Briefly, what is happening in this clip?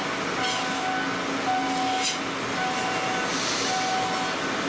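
C.R. Onsrud F98HM25 CNC hybrid mill cutting Ren tooling foam: a steady, loud hiss of spindle and cutting noise with whining tones that shift as the tool moves, and scattered clicks.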